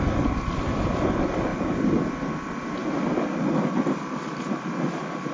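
Traffic rumbling over the concrete road bridge overhead, a steady rumble under a faint steady hum, its deepest part dropping away about one and a half seconds in.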